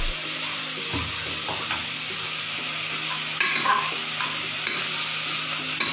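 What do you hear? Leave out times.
Chopped onions, tomatoes and ginger-garlic paste sizzling in oil in an aluminium pressure cooker, with a metal slotted spatula scraping and stirring against the pot at an uneven pace.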